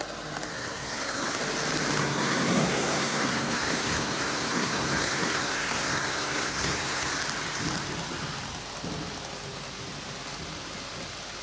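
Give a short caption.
N gauge model of a 10-car Tokyu Den-en-toshi Line train running on TOMIX superelevated track: a steady rolling rattle of wheels on rail with motor hum.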